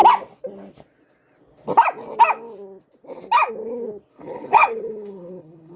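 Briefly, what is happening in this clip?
Small dogs barking and growling at one another in a squabble over a warm spot by a heater. Short sharp barks come in clusters.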